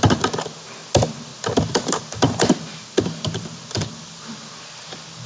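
Typing on a computer keyboard: a quick, irregular run of key clicks that stops a little over three and a half seconds in.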